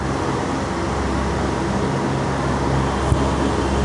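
Steady background hum and hiss of room noise, with one short click a little over three seconds in.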